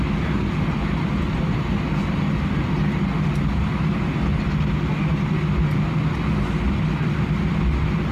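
Airbus A319 cabin noise while taxiing, heard from a window seat over the wing: the engines run at low taxi power with a steady hum and broad hiss that does not change.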